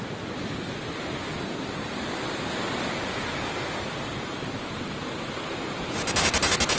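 Steady wash of ocean surf and wind. About five and a half seconds in, a loud, rapidly pulsing sound cuts in over it.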